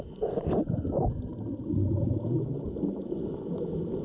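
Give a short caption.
Muffled underwater rumble and gurgling of water moving around a GoPro 7 as the snorkeler swims, deep and dull.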